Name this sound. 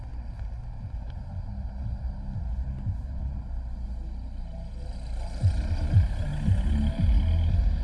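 car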